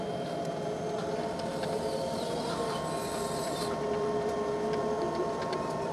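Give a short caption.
Luffing tower crane's drive machinery running with a steady whine, several tones that shift and step slightly in pitch as the crane moves.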